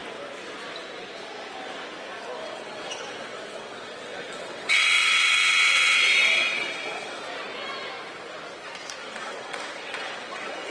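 Arena scoreboard buzzer sounding once, loud and steady for a little over a second about four and a half seconds in, echoing through the gym as the timeout horn. Background murmur of voices in the hall.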